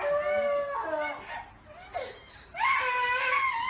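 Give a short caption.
A husky-type dog howls in long, wavering calls that slide up and down in pitch.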